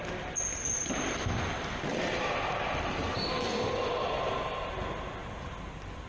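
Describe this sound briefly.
Indoor five-a-side football on a wooden sports-hall floor: the ball being kicked and thudding off the floor and boards again and again, with players shouting to each other, all echoing around the hall.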